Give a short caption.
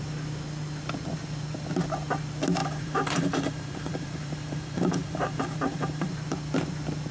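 Indoor room noise: a steady low hum with scattered light knocks and clicks.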